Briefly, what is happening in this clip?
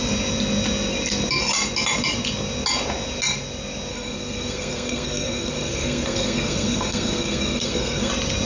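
Metal fork clinking and scraping against a bowl during eating: scattered sharp clicks, some in quick clusters, over a faint steady hum.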